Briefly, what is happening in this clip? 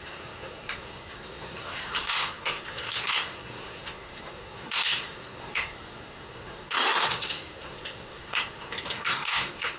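Daisy Model 1894 lever-action BB gun being cocked and fired over and over.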